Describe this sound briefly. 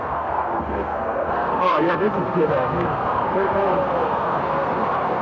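Indistinct voices of people calling out, over a steady rush of surf and outdoor noise.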